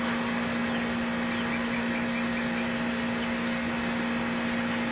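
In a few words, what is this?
hum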